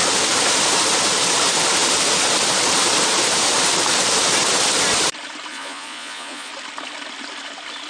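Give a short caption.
Running water in spliced clips: a creek flowing softly.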